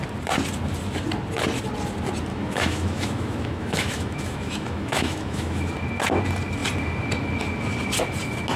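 Tarot cards being handled by hand: a series of sharp card snaps or taps, about one a second and eight in all, ending as a card is laid on the spread.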